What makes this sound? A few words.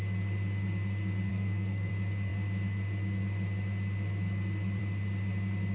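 thermostat receiver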